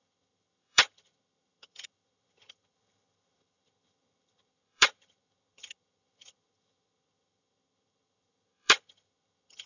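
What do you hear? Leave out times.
Handgun fired slowly, one aimed shot at a time.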